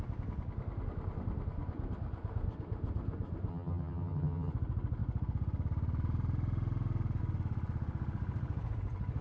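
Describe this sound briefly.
Motorcycle engine running steadily as the bike is ridden over a rough broken road.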